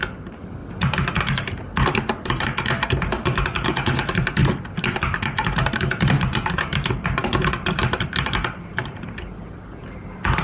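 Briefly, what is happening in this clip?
Typing on a computer keyboard: fast runs of key clicks broken by short pauses.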